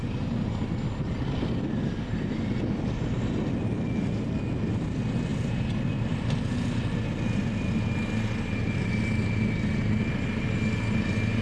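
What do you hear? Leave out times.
Heavy diesel earthmoving machinery, a Caterpillar 631E wheel tractor-scraper and a Caterpillar D10N crawler dozer, running hard while loading.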